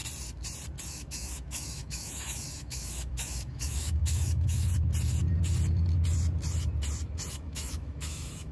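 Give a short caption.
Aerosol spray-paint can hissing in short, repeated bursts as the nozzle is pressed and released many times.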